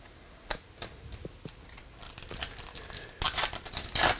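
Foil wrapper of a Stadium Club baseball card pack tearing open and crinkling, loudest in the last second and a half, after a single sharp click just under a second in.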